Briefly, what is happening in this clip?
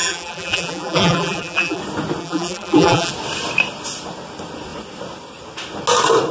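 Scattered light knocks and clinks of kitchen handling around a plastic board and dishes.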